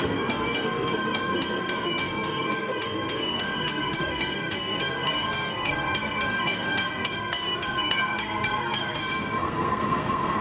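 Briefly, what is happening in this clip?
A level crossing warning bell rings in rapid, even strokes over the rumble of a Comeng electric suburban train rolling past.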